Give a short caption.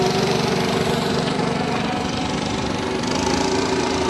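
Small fishing boat's engine idling steadily.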